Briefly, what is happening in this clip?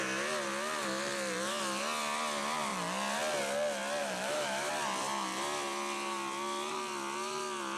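The small-block V8 engine of a mini modified pulling tractor runs at full throttle as it pulls the sled. Its pitch wavers up and down as the revs rise and fall under load.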